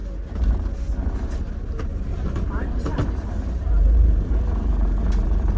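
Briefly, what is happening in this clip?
Double-decker bus running in city traffic, heard from the top deck as a loud, steady low rumble.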